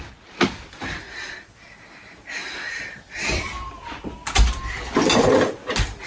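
A string of knocks and clatters with rustling in between, as things are handled and moved about a room. The loudest knocks come at the start and again around four and a half to five and a half seconds in.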